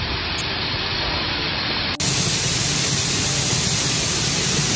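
Steady noise of grain-handling equipment running as corn is augered out of the bin bottom and carried up the bucket elevator into a truck, with a low hum underneath. About two seconds in it cuts to a louder, even hiss.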